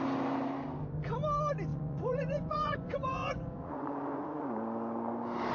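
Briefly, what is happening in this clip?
Two performance cars, a BMW M3 CS and an Audi RS4, running flat out at the top of a drag race.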